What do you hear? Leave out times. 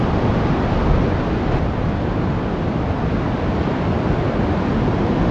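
Steady rush of white water from tidal rapids churning under a bridge, with wind buffeting the microphone.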